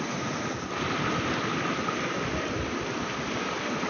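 Fast-flowing floodwater rushing and churning past a concrete embankment: a steady rushing noise, with a brief dip about a second in.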